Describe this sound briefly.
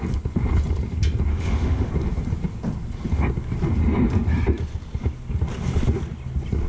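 PowerTek stump grinder's petrol engine running steadily, with many short irregular knocks over the engine sound.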